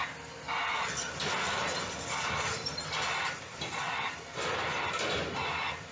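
Demolition excavator working in broken concrete: a steady low machine rumble under a regular pulsing noise about one and a half times a second, with a louder crash of concrete about four and a half seconds in.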